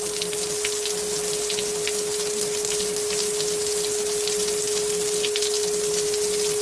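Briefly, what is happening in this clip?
A steady mid-pitched pure tone held on one note over an even, crackly hiss like rain or sizzling.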